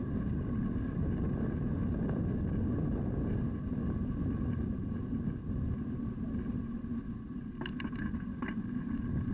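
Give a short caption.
Steady low rumble of wind and tyre noise on the microphone of a camera mounted on a moving bicycle.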